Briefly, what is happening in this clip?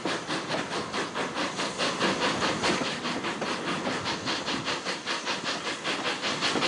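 Exhaust beats of the two-cylinder BR Standard Class 2 steam locomotive 78019 working a train, heard from an open coach window.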